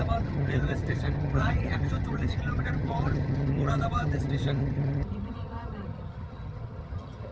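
A man speaking over the steady low hum of a train coach; about four and a half seconds in, the sound cuts to a steady low rumble of the train running, with a faint wavering tone over it.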